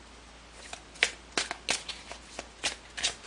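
Tarot cards being shuffled and snapped by hand: a quick run of about eight sharp card flicks and slaps starting about half a second in.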